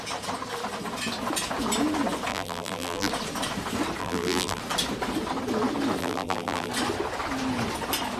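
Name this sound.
pigeon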